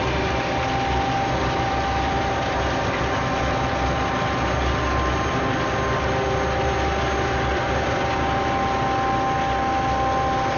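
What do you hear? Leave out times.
Rhaetian Railway rotary snow blower Xrotmt 95403 at work, its twin cutter drums turning and throwing snow: a loud, steady mechanical din over a low rumble, with several steady whining tones held throughout.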